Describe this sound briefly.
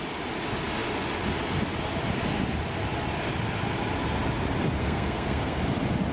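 Diesel engine of a Spartan ERV MetroStar fire pumper running steadily as the truck rolls slowly by.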